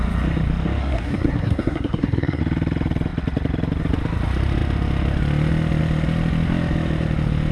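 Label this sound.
dirt bike engine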